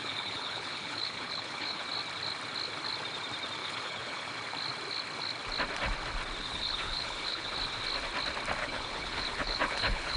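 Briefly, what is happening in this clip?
Night ambience: a steady chorus of chirping frogs and insects, the chirps coming in short repeated high trills.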